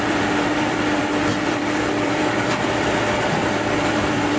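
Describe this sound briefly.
Tracked excavator with a hydraulic scrap shear working scrap car metal.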